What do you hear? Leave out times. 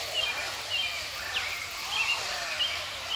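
Outdoor background noise with birds chirping and a few passing motor whines that rise and fall in pitch.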